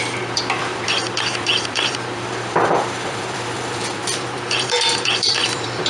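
Kitchen utensils and small dishes clinking and tapping while ingredients are handled: scattered light clinks, a stronger knock about two and a half seconds in, and a cluster of clinks a little after five seconds. A faint steady low hum runs underneath.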